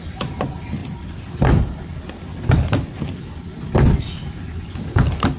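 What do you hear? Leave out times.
A car door being shut again and again, each close a sharp latching knock.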